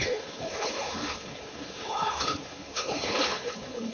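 Marinated mutton sizzling in hot oil in a pressure cooker while a metal ladle stirs it, scraping the pot, with a few sharp clinks of the ladle against the metal.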